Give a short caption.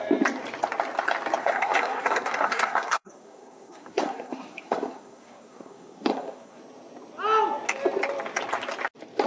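Tennis rallies on a clay court.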